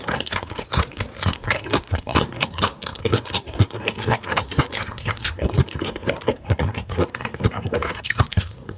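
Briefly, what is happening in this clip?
Close-miked chewing of crisp grilled food.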